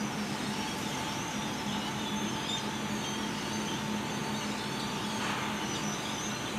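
Steady hum of shop machinery around CNC laser cutters: a low drone with a fainter, higher whine above it, holding level without change.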